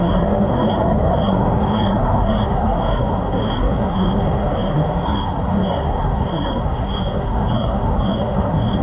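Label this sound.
cricket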